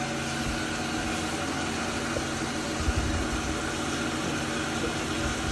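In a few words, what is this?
machine hum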